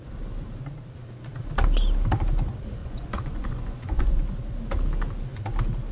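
Typing on a computer keyboard: a run of irregular keystroke clicks.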